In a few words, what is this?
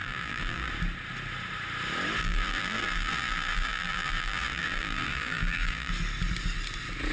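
dirt bike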